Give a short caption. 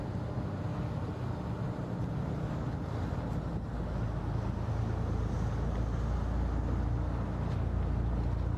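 Low, steady ship engine drone with wind rumbling on the microphone.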